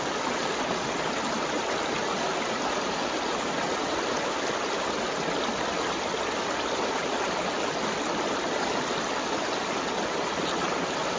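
Shallow river rushing steadily over rocks in a riffle, a constant even roar of water.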